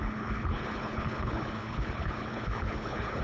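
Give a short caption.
Ski-Doo Expedition 900 ACE snowmobile riding at a steady cruising speed, its three-cylinder four-stroke engine holding an even drone, with wind buffeting the microphone.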